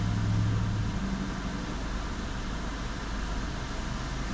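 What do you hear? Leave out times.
Steady hum and rush of tunnel car wash machinery.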